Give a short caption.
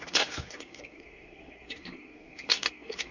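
A crisp (potato chip) packet crinkling as it is handled, and crisps being crunched in the mouth. These come as scattered short crackles.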